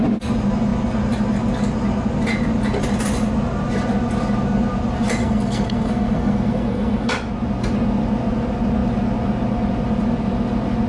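Scattered clinks and knocks of metal pots, utensils and glass canning jars being handled while jars are filled with sauce, the loudest about six and a half seconds in, over a steady hum.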